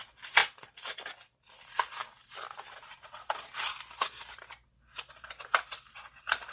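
A toy car's blister pack being torn open by hand: the cardboard backing ripping and the plastic blister crackling. It comes as a run of sharp snaps and rustles, with a longer stretch of tearing in the middle.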